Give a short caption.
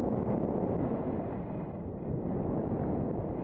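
Wind rushing over the microphone of a camera worn by a downhill skier, mixed with skis scraping and hissing over packed, tracked snow.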